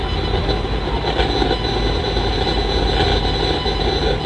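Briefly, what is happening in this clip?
Steady droning noise: a low hum under a hiss.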